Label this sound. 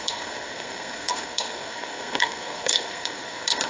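clicks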